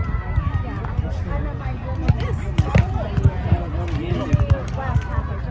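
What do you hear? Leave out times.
Chatter of several voices across the volleyball courts.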